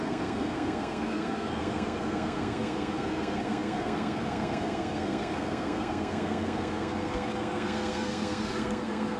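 Steady diesel drone of heavy logging machinery: the engine of the machine the camera rides on, with a John Deere grapple skidder working as it grabs and pulls a drag of logs. A short hiss comes in a little before the end.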